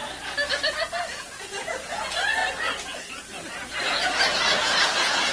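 Audience laughing: scattered chuckles and snickers that swell into fuller laughter about three and a half seconds in.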